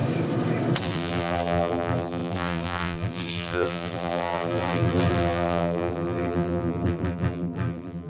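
Rapid automatic rifle fire: many shots in quick succession, thinning out near the end.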